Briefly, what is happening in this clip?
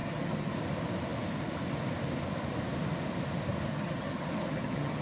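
Water pouring over a dam's overflow in a steady, unbroken rush.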